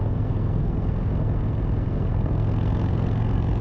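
A 2021 Harley-Davidson Breakout's Milwaukee-Eight V-twin running steadily under way, through aftermarket exhaust pipes, heard from the saddle while cruising.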